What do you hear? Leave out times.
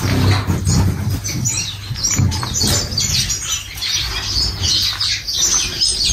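Many small aviary finches chirping and twittering at once, short high calls overlapping throughout, over a low steady hum.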